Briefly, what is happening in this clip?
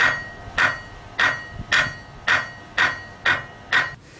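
Blacksmith's hand hammer striking metal on an anvil in a steady run of about a dozen ringing blows.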